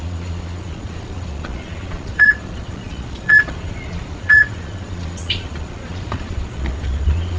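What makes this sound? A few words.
timer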